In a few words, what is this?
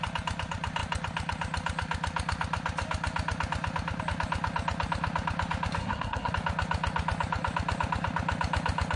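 tractor engine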